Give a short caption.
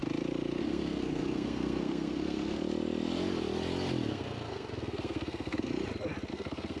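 Enduro dirt bike engine running close to the rider's camera, holding a fairly steady note with a few brief revs.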